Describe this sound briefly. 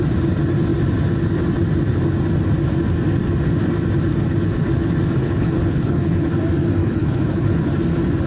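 Steady cabin noise of a jet airliner in cruise, the drone of the engines and airflow heard from inside the cabin, with a steady low hum running through it.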